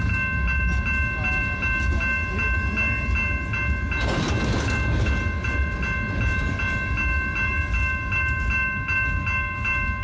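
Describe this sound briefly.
Freight train of tank cars, boxcars and lumber-loaded flatcars rolling past with a steady low rumble of wheels on rail, under the continuous ringing of the grade-crossing bell.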